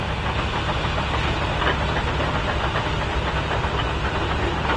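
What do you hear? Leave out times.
Heavy diesel engine running steadily, a constant low drone that holds at the same level throughout.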